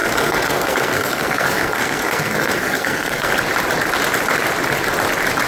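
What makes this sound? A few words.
applause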